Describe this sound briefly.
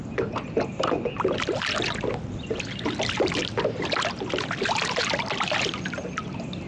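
A hooked white bass thrashing at the water's surface as it is reeled in beside the boat: a continuous run of small, irregular splashes and water slaps.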